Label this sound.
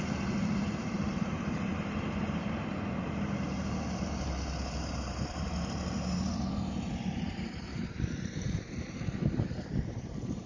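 motor grader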